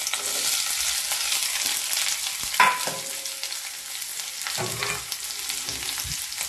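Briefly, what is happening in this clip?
Chopped onion and green chillies dropping into hot oil in a kadai.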